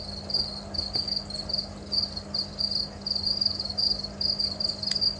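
Crickets chirping steadily in short high pulses, about three a second. Near the end come two sharp clicks from the tumbler lamp's push switch as the lamp comes on.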